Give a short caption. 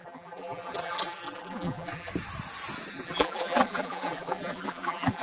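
Skateboard on a mega ramp.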